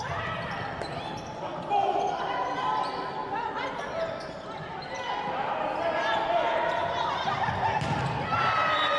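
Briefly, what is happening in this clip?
Volleyball bounced and struck during a rally in a large sports hall, a few sharp ball hits ringing in the hall, with voices of players and spectators throughout.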